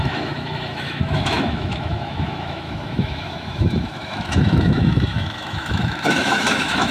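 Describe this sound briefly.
A John Deere tractor's diesel engine running under load as it drags a disc plough through dry ground.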